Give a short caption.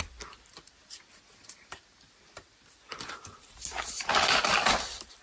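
Handling noise: scattered plastic clicks and knocks as a Bissell stick vacuum is pulled out from among other vacuum cleaners and brought onto the carpet.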